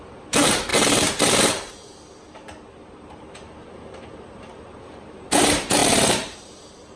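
Pneumatic impact wrench hammering lug nuts tight on a Corvette wheel. It runs in short rattling bursts: three in quick succession about half a second in, then two more a little past halfway.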